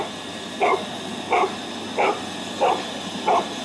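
A dog barking over and over in a steady rhythm, six barks about two-thirds of a second apart.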